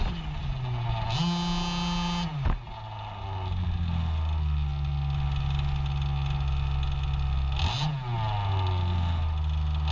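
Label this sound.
RC car engine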